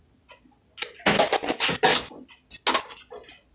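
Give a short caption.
Small plastic water bottles being handled and lifted out of a cardboard box: light scattered clicks and taps.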